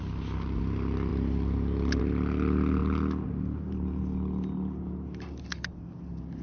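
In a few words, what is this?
boat motor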